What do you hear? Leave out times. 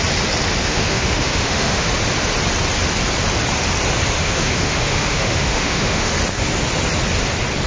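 Steady rush of flowing water: hot spring water gushing on its own from a broken supply pipe and splashing down over iron-stained rocks, blended with a river's rapids.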